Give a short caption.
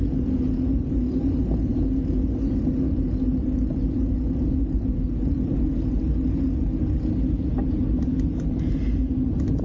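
Steady low rumble of riding noise picked up by a camera on a moving bicycle.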